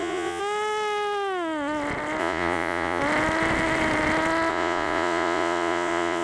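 Quadcopter's brushless motors and propellers whining, heard from the onboard camera. The pitch rises a little about half a second in, then drops sharply with a rush of noise as the throttle changes, and settles back to a steady whine.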